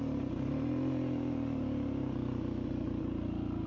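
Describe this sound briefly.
Yamaha WR250F four-stroke single-cylinder dirt bike engine being ridden.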